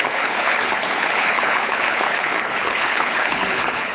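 Audience applauding, a dense patter of many hands clapping, beginning to taper off near the end.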